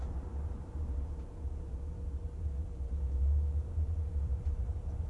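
Steady low rumble with a constant mid-pitched hum running under it, like a machine running.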